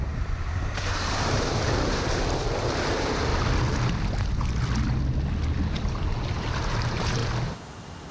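Mercedes G350 SUV wading into deep water: a low engine rumble under the rush and splash of water surging around the wheels and body. The splashing comes in about half a second in and cuts off abruptly near the end, leaving a quieter hum.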